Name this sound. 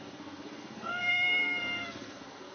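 cat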